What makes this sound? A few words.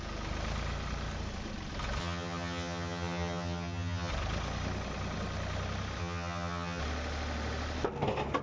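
backhoe engine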